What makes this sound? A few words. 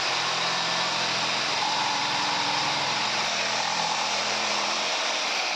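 jigsaw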